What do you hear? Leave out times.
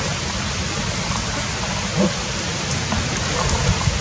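Steady rush of running water.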